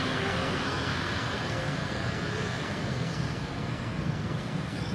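Steady motor vehicle engine noise, a continuous hum and rush that slowly fades.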